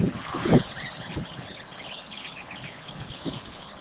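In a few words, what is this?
nature ambience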